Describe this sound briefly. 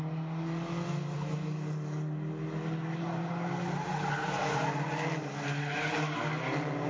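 Toyota Altis race cars' engines accelerating through the gears, the pitch rising and dropping again and again as several cars pass.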